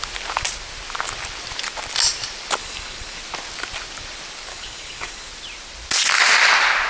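Scoped .22 rifle test-fired once about six seconds in: a sharp crack with an echo that fades over about a second, showing the rifle still works after its case was run over. A sharper, shorter click comes about two seconds in.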